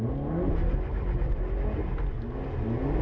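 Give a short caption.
Turbocharged 4G63 four-cylinder of a rear-wheel-drive Mitsubishi Eclipse GSX heard from inside the cabin, revving up and down again and again as the car is drifted.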